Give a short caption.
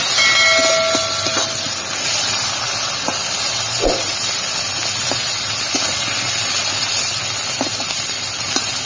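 Tomatoes, onion and spices frying in hot oil in an iron kadai: a loud steady sizzle, with the metal spatula scraping and tapping the pan.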